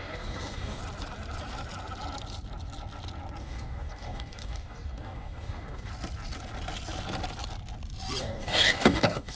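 Redcat Ascent RC rock crawler's electric motor and geared drivetrain whining steadily under heavy throttle as its tires scrabble up a rock face. Near the end the truck clatters as it tips over on the rock.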